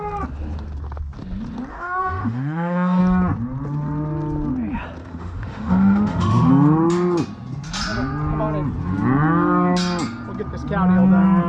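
Cows and calves of a South Poll-sired herd mooing, many calls overlapping one after another with hardly a break, some low and some higher-pitched.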